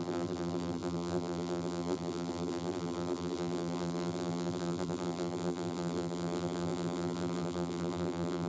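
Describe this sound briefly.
Diesel multiple unit running along the line, heard from a window on board: a steady engine drone and rumble of wheels on the rails.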